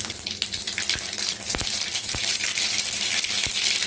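Mustard and cumin seeds sizzling and crackling in hot oil in a kadai, with a few sharper pops: the tempering (thalippu) stage.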